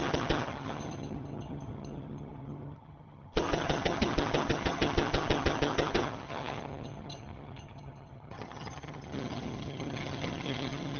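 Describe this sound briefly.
Rapid automatic gunfire in bursts.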